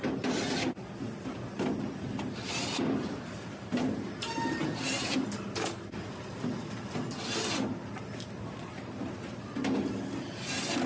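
Hand work on a door lock: a series of short scraping and rubbing noises, each about half a second long, coming irregularly every one to three seconds.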